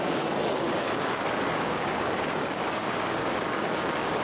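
A loud, steady rushing hiss of even noise, with no separate strokes, tones or rhythm.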